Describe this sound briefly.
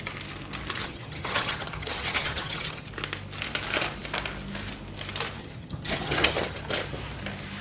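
Hands sweeping and rubbing flour across a wooden tabletop: soft, dry brushing rustles in two long stretches.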